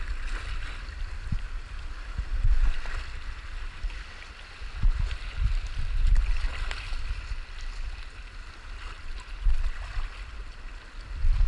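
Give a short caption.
River water rushing and splashing around an inflatable canoe running rapids, heard through an action camera's housing.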